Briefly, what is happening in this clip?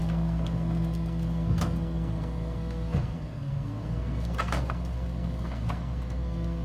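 Rear-loader garbage truck's engine running steadily, with scattered knocks and clatter of wooden panels and branches being thrown into the rear hopper.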